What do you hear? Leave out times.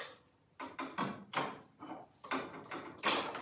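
Metal hand tools and clamps clinking and knocking against a steel door frame: an uneven run of metallic clicks and clatter.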